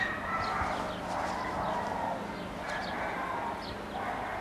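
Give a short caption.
Outdoor animal calls: short, high chirps scattered throughout.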